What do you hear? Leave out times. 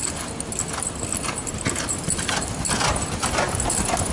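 Hoofbeats of a palomino Quarter Horse mare loping on soft arena dirt, with light metallic jingling from the tack.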